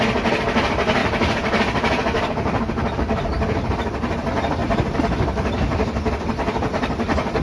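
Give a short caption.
Kerr Stuart Wren-class narrow-gauge steam locomotive 'Peter Pan' working hard up a steep gradient, its exhaust beating in a fast, steady chuff.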